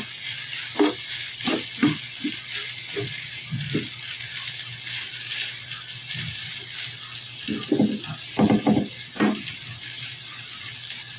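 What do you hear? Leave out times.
Rice sizzling as it fries in a nonstick frying pan.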